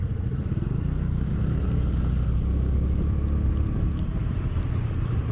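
A small motorcycle engine runs steadily while riding along, with a low rumble of engine and wind on a helmet-mounted microphone.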